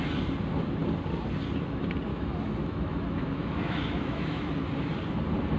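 Steady engine and road noise heard from inside the cabin of a moving vehicle.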